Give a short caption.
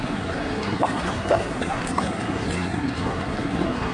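Steady rushing of river water, with a few sharp clicks and faint short high chirps now and then.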